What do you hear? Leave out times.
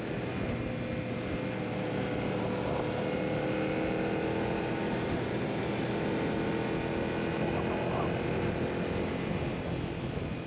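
2022 Yamaha MT-07's parallel-twin engine running through a full exhaust system while riding, its note rising and falling with the throttle and gear changes, over a steady rush of wind noise.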